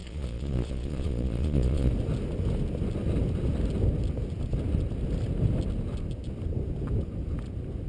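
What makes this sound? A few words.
wind noise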